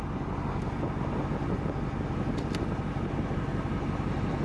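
Vehicle engine idling, a steady low rumble, with two faint clicks about two and a half seconds in.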